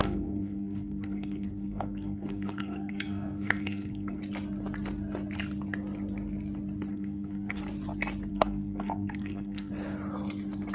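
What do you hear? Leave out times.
Close-miked chewing and biting of roast chicken and rice eaten by hand: a run of irregular mouth clicks and crunches, a few sharper ones standing out. A steady low hum runs underneath.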